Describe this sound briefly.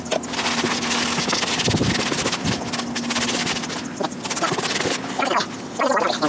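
Gloved hands working a damp sand, perlite and cement refractory mix in a plastic mixing tub: irregular gritty scraping and wet squishing, with louder stretches of stirring.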